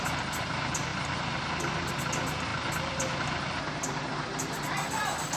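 Fire engine's engine running at idle, a steady drone.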